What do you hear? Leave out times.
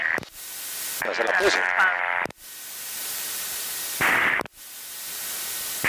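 Aircraft radio hiss and static between ATC transmissions, heard through the cockpit intercom audio.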